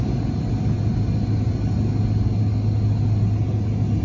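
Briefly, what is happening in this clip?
Steady engine drone of an aircraft heard from inside its cabin: a constant low hum with faint unchanging whines above it.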